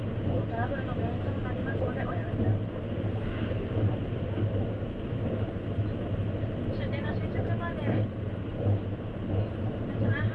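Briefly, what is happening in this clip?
Steady running noise inside a carriage of a JR East E257 series limited express electric train at speed: a constant low hum over the rumble of the wheels on the rails.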